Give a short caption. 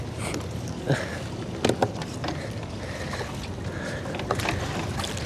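Sharp knocks and clacks on a small fishing boat, about eight scattered through, as a gill net is hauled aboard. Under them is a steady wash of wind and river water.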